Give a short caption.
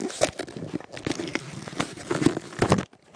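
A mailing envelope being torn open by hand and its packaging crumpled.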